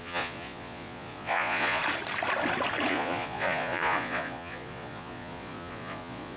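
Leafy branches rustling as leaves are pulled and stripped off a bush by hand. It is a dense crackling stretch of about three seconds, starting a second in, over a faint steady hiss.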